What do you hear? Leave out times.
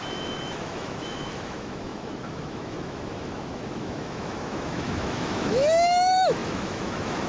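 Surf breaking and washing up the beach in a steady rush of whitewater.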